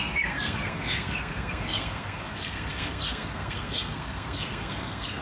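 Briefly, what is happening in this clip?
Small songbirds chirping: a steady scatter of short, high chips with a few brief warbled phrases, over a low steady background hum.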